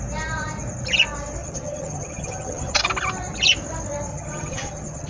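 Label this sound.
budgerigar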